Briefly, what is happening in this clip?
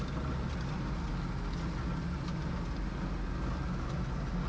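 Diesel engine of a JCB Pothole Pro road-repair machine running steadily, holding the same level throughout.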